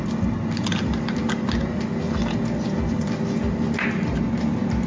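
Air fryer running with a steady low fan hum, under faint plastic ticks as a squeeze-bottle cap is handled. A single sharp click about four seconds in as the cap is worked open.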